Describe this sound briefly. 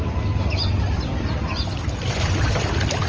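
Wind rumbling on the microphone at the waterfront.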